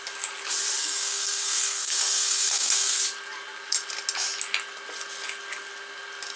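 Boiled eggs clicking and knocking against a steel slotted spoon and steel pans as they are scooped out of water. A steady hiss starts about half a second in and cuts off sharply about halfway through.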